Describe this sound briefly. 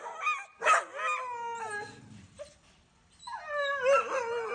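Several kennelled shelter dogs howling and whining over one another, broken by frequent short barks and yips.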